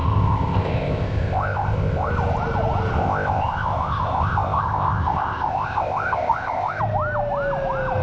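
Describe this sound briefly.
Several emergency sirens sounding together.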